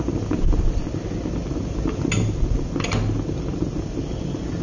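A few light metal clinks from the open aluminium idli steamer and its plate stand, about three, as the steamed idlis are checked for doneness, over a steady low hum.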